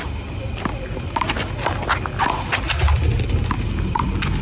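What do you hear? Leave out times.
One-wall handball rally: a rubber handball slapped by hand and smacking off the concrete wall and court, sharp slaps coming in quick clusters with gaps between points, along with sneaker footsteps on concrete.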